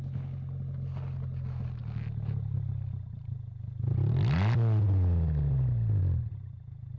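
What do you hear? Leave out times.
Renault Twingo engine running through an HD Racing aftermarket exhaust, heard at the tailpipe.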